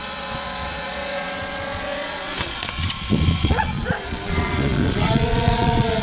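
Electric motor and propeller of a model aerobatic airplane whining in flight, a steady set of tones that drops in pitch a little past halfway and then holds as the throttle changes. From about halfway, louder rough bursts with short swooping tones come in over it.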